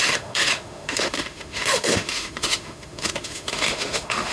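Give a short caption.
A bone folder rubbing along the scored folds of embossed cardstock to break up the paper fibres: irregular dry scraping strokes with paper rustling, a few of them louder.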